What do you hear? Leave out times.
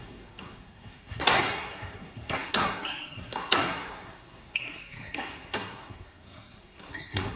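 Squash rally.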